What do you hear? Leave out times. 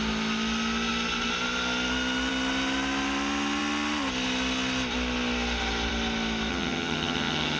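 Aprilia Tuono V4 R's V4 engine through a full titanium Akrapovic Evo exhaust with carbon-fibre can, riding under load.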